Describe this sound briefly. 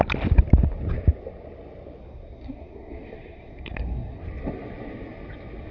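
Muffled underwater sound heard through a waterproof camera housing.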